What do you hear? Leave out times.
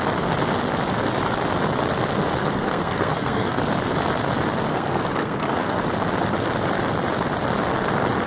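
Steady rush of wind and road noise from a car driving along at speed, heard from inside the moving car.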